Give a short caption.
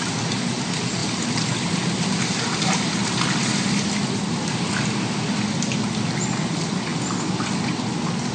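Light, scattered splashing and trickling of shallow creek water over a steady low background hum.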